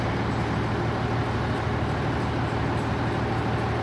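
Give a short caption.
Diesel engine of the Tatra 162 prototype dump truck running steadily, with a low, even hum.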